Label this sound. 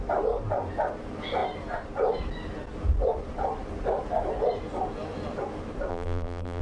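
dog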